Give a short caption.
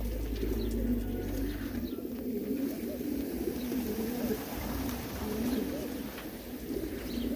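A flock of racing pigeons cooing together: a steady chorus of many overlapping low coos.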